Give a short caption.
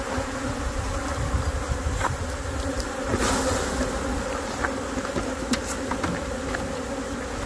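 Steady buzzing of a large mass of honey bees, many of them flying, around a shaker box full of freshly shaken bees. A few faint ticks are scattered through it.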